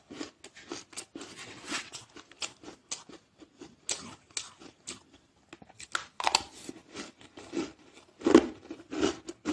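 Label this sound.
ice chewing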